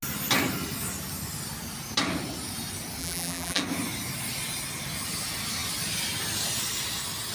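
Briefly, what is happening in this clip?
Gas cutting torch hissing steadily as its flame cuts into a steel bracket on a truck chassis.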